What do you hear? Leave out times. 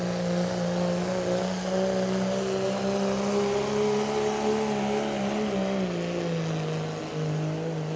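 Turbocharged diesel pickup running at full throttle under load while pulling a sled.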